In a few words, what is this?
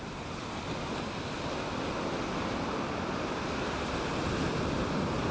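surf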